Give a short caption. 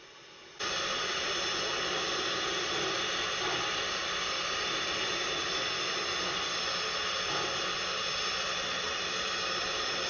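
Steam locomotive standing under steam, hissing steadily.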